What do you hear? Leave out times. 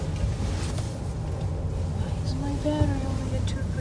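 Steady low rumble of a gondola cabin travelling down its cable line, heard from inside the cabin.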